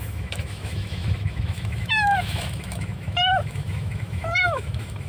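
Kitten meowing four times, short high mews about a second apart, each rising then falling in pitch.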